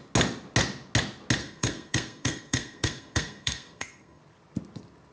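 Small mallet tapping a pin punch to drive the roll pin out of a Crosman 1377 air pistol's front end. About a dozen sharp, ringing metallic taps come at roughly three a second and stop about four seconds in, followed by a couple of faint clicks.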